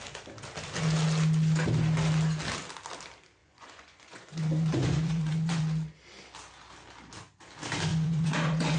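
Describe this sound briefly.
A plastic courier mailer being cut and torn open by hand and its bubble-wrap packing handled: irregular crinkling and rustling with a few sharp clicks.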